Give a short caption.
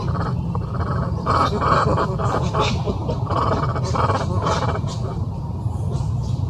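Animal calls.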